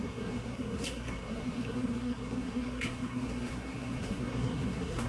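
An egg being broken open by hand and dropped into a bowl of flour: a few faint clicks of shell, over a steady low hum.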